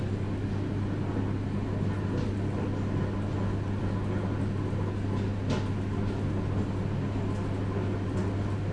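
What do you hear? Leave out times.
Inside a moving passenger train's vestibule: the steady rumble of the wheels and running gear on the rails, with a low hum and occasional light clicks and rattles.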